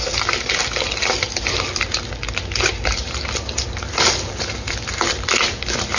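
Padded plastic mailer crinkling and crackling as it is poked and torn open down its side with a pen tip. A few sharper crackles come past the middle.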